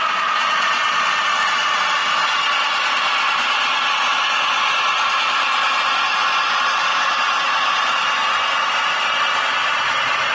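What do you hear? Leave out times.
Piko V 200 model locomotive running along the track: a whine from its motor and gears that drifts gently up and down in pitch, with the wheels rattling over the rails.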